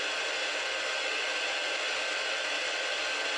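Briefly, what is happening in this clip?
Kitchen radio playing a steady static hiss through its speaker. It is untuned because it lost its station programming when it was unplugged.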